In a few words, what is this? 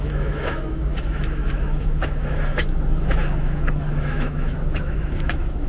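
footsteps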